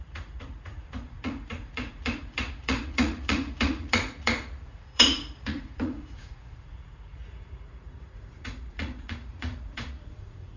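A mallet tapping the crankshaft down into the main bearing saddles of a 1999 Mustang Cobra's 4.6 DOHC V8 block: a rapid string of light taps at about five a second, one harder ringing blow about four and a half seconds in, a few more taps, then after a pause a last short run of taps near the end.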